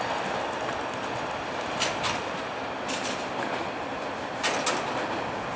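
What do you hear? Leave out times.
TTC T-1 subway train running past with a steady rumble of steel wheels on rail. Sharp clacks, several in quick pairs, come as the wheels pass over the track joints.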